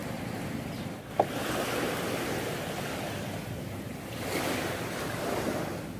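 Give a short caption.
Surf washing on the beach, swelling and easing, with wind buffeting the microphone.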